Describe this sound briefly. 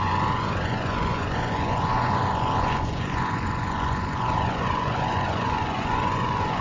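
Crematorium furnace roaring steadily, an unbroken rushing roar with a constant high hum through it.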